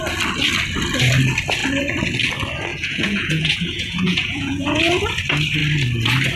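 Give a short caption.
Indistinct talking over a steady rushing hiss.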